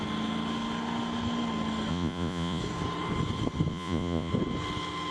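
Heavy-duty rotator tow truck's diesel engine running steadily under load, with a steady high whine over it and a few knocks about three and a half to four and a half seconds in.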